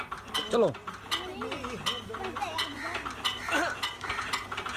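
Small diesel engine being turned over by a belt from a hand-spun handcart wheel, clicking rhythmically about two to three times a second without firing. Men's short shouts join in.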